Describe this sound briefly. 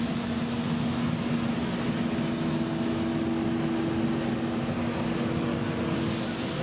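C.R. Onsrud 5-axis CNC router running steadily as its spindle and ball-nose cutter machine a curved surface in a wood block, a loud steady rush with a constant hum at a couple of pitches.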